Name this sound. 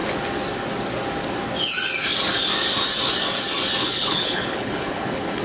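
parrot chick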